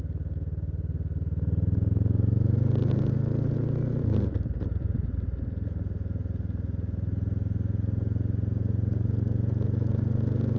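2013 Honda CB500X's parallel-twin engine running through a Staintune exhaust as the bike is ridden. It gets louder under throttle from about one and a half seconds in, shifts abruptly near four and a half seconds in, then runs steadily.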